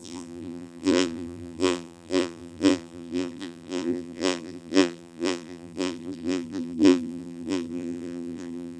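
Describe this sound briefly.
Close-miked chewing of a mouthful of food.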